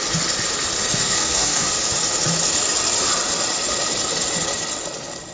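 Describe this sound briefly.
Water poured from a glass jug into a hot aluminium pot of fried ingredients, hissing steadily as it hits the hot pot.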